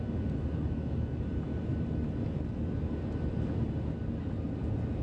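Steady engine and airflow noise of a Boeing 737 heard inside the passenger cabin during the climb after takeoff. The noise is loud and even and mostly low, with a faint steady whine above it.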